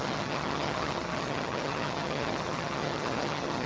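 Steady rushing wash of water churned up by a motor yacht cruising close by, with a low rumble underneath.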